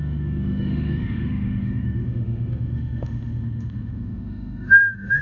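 A steady low mechanical hum with a slight regular pulse. About four and a half seconds in come two short, high whistle-like tones.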